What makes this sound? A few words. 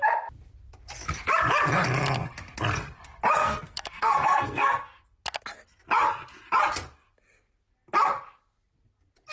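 dog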